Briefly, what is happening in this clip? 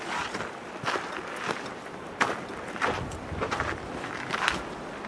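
Footsteps of a hiker walking on a dirt trail strewn with pine needles and grit, at a steady walking pace.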